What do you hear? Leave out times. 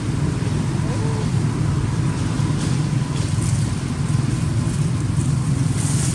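A steady low background rumble with a few short crackles. The crackles fit an empty plastic water bottle being bitten and handled by a macaque.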